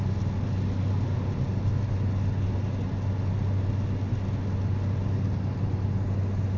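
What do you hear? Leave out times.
Steady road and engine noise inside a moving car's cabin at motorway speed: a constant low hum with tyre rumble over it.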